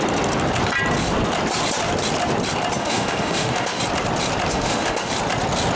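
Antique flywheel-engine drag saw working, a continuous mechanical clatter of sharp, irregular clicks and knocks that grows busier about half a second in.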